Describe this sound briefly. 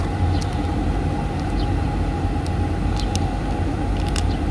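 Steady low outdoor rumble, like distant traffic, with a faint constant hum.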